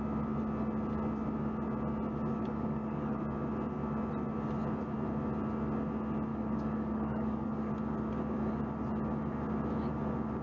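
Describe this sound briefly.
Steady cabin noise of an Airbus A320-214 in cruise, heard inside the cabin: the even drone of its CFM56-5B turbofans with rushing airflow. A constant low hum runs under fainter, higher steady tones.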